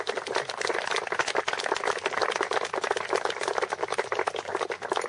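A small crowd applauding: many hands clapping quickly together, stopping near the end.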